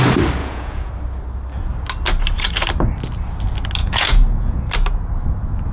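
A 300 Win Mag bullpup rifle fires once, very loud, right at the start, its report echoing away over about a second. Then comes a string of light, sharp metallic clicks and clinks, the loudest about four seconds in.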